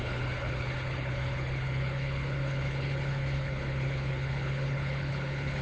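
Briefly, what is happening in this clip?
Riding noise from a Conway EMC 529 electric mountain bike on a mounted action camera: steady rumble and rush with a humming drone.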